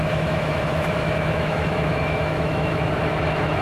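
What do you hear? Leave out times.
Genesee & Wyoming Australia diesel-electric locomotives, GWA005 leading, running at shunting speed: a steady engine drone with a higher whine over it, growing louder as the locomotives draw near.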